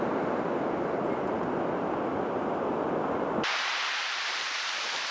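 Loud, steady rushing noise of the open coast, the wind and sea noise a small action camera picks up. It starts suddenly, then switches abruptly to a brighter hiss a little over halfway through.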